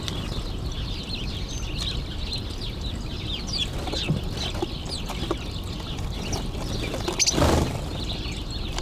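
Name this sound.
sparrow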